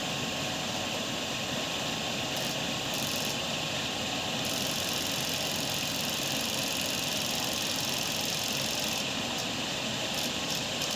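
Converted e-rickshaw motor with an enlarged rotor running steadily and turning a large pulley, making a continuous, even machine noise.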